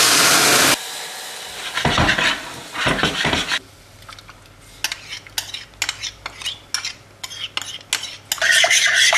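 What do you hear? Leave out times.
Kitchen cooking sounds.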